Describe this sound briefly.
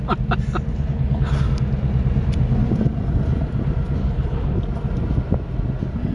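Car running, heard from inside the cabin as a steady low hum.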